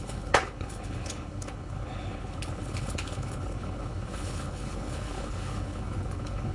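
A spatula stirring thick béchamel sauce in a stainless steel saucepan, rubbing and scraping over the pan's bottom and sides, with a sharp knock about half a second in and a few light clicks after it.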